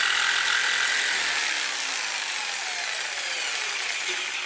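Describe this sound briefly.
Skil electric jigsaw cutting a wooden blank held in a bench vise, its motor pitch wavering as the blade works through the wood. After a few handling clicks it runs briefly, stops.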